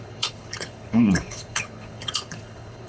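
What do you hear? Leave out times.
Close-miked chewing of pasta: scattered sharp wet mouth clicks and lip smacks.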